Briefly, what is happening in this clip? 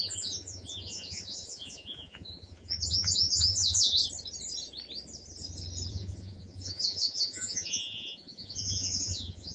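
Songbirds singing in leafy woodland.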